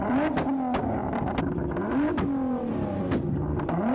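Nissan GT-R's twin-turbo V6 being blipped hard three times, the revs climbing fast and falling back each time, with sharp exhaust pops and cracks between the blips as it spits flames.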